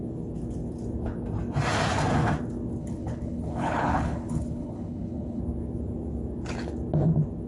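Seasoning being shaken and rubbed onto a raw turkey in a foil roasting pan: two scratchy rustling bursts of about a second each. A single sharp knock, the loudest sound, follows near the end.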